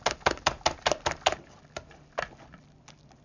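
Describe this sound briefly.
Wire whisk beating cream in a glass bowl.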